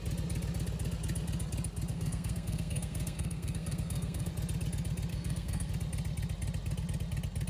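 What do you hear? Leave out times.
Harley-Davidson Twin Cam 88 V-twin of a 2003 Road King running at a steady idle through DNA fishtail exhaust pipes, a low, even beat of exhaust pulses.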